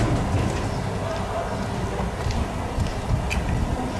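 Outdoor street ambience: a low, steady rumble with scattered light clicks and taps, and a short high chirp about three and a half seconds in.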